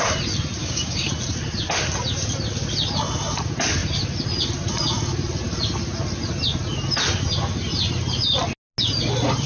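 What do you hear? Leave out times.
Birds chirping busily, many short high chirps in quick succession over a steady low hum, with a few sharp clicks.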